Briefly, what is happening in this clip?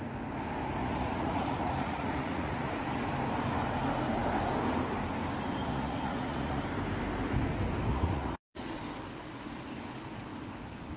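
A car driving past close by.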